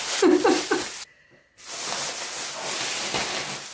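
Thin plastic dog poop bag rustling and crinkling steadily as it is untied and pulled open, after a brief bit of voice in the first second and a short dead gap.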